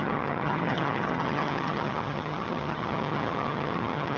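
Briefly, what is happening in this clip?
Car interior noise while driving downhill: a steady roar of tyres on the road with the engine underneath.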